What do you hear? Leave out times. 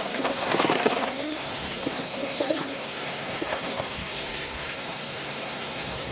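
A flock of feral pigeons cooing, many soft low calls overlapping throughout over a steady hiss.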